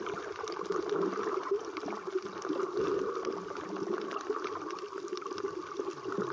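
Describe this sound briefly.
Muffled water sloshing and gurgling heard underwater, fluctuating throughout, with many small clicks and knocks.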